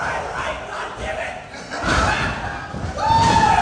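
Wrestling crowd yelling and cheering, with several voices shouting over one another and one long held yell near the end.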